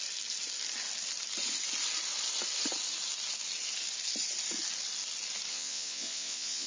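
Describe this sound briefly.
A steady sizzling hiss, with scattered clinks and scrapes of a steel spoon against a steel plate and pot as mutton curry is served.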